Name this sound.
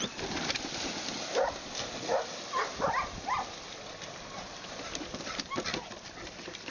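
dog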